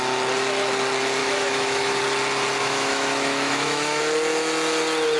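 Portable fire pump engine running at high revs under load, pumping water out through the attack hoses; its pitch rises a little about four seconds in.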